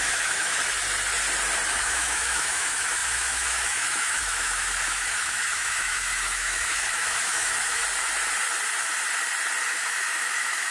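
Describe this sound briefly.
Chicken pieces frying in hot oil in a pan: a loud, steady sizzle that eases slightly over the half minute.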